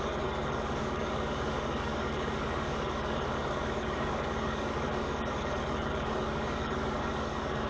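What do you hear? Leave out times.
Diamond DA40's piston engine and propeller droning steadily in flight, heard inside the cabin, with airflow noise over the airframe.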